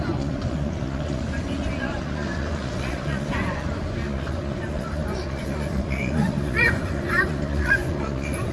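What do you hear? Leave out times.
Outdoor street ambience.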